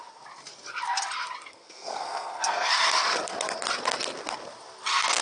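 Inside a drifting car, heard from the cabin: low road and tyre noise, a quick run of sharp clicks and knocks about halfway through, then about a second of loud rushing noise near the end that cuts off suddenly.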